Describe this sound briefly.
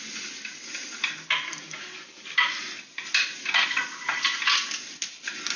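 Light metallic clinks, clicks and scraping as a short cut-off piece of the trolling motor's metal shaft tube is handled and slid over the motor's wires.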